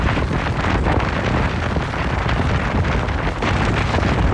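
Hurricane wind gusting and buffeting the microphone: a steady rushing noise with a heavy, deep rumble.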